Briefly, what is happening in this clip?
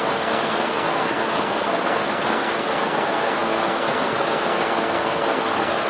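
Steady motor noise with a constant hum that holds one pitch throughout.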